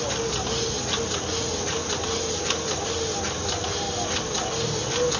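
Small sheet-fed offset printing press running, with a steady hiss and a rhythmic clicking pulse of about three to four strokes a second as it cycles.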